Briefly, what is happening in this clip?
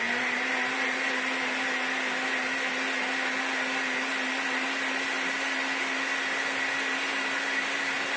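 NutriBullet Rx blender motor puréeing strawberries and lemon juice.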